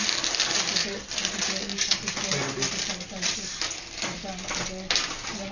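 A large heap of metal coins being sorted and counted by hand on a wooden table: coins clinking and sliding against one another without a break.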